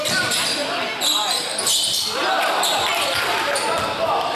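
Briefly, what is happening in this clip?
A basketball bouncing on a hardwood gym floor in repeated sharp knocks as play runs up the court, echoing in the large hall, over indistinct voices from players and the sideline.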